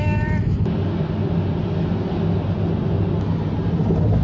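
Car road noise heard from inside the cabin while driving: a steady low rumble of tyres and engine, swelling slightly about four seconds in.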